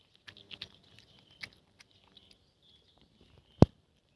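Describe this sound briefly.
A cat chewing and lapping wet food from a metal bowl, with soft scattered clicks of eating and a few sharp clicks.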